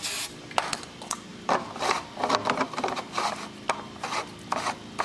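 A brief hiss of aerosol hairspray sprayed into a PVC potato cannon's combustion chamber to charge it with fuel. Then the threaded PVC end cap is screwed on by hand, giving a run of irregular plastic scrapes and clicks.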